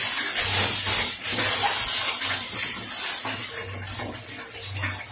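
Water running from a kitchen tap into the sink, a steady hiss that fades away over the last couple of seconds.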